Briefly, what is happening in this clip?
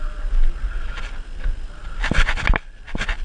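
Airsoft gunfire inside plywood rooms.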